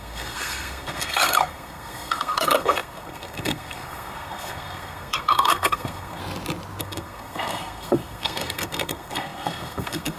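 Metal twist-off lids clinking against glass jars and being screwed shut. There are three loud clusters of sharp clinks, then a lighter run of quick clicks and scraping as the lids are tightened hard.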